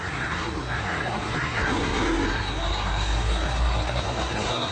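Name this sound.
truck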